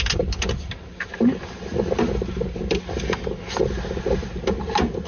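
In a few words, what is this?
microwave oven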